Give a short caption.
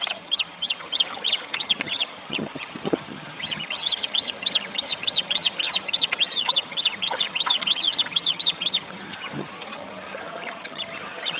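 Great crested grebe chicks begging.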